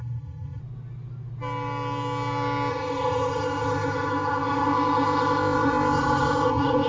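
Express train approaching behind twin diesel locomotives, its engine drone growing steadily louder. From about a second in, the leading WDP4 diesel locomotive sounds one long, continuous multi-tone horn blast that holds to the end.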